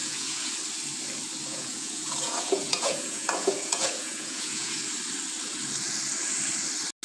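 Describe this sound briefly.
Diced boneless chicken and onion sizzling in hot oil in a pan, with a utensil stirring and scraping against the pan now and then.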